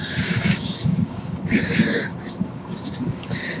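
Sharpie felt-tip marker drawn across paper in two long, faint strokes, about a second apart, as two axis lines are drawn.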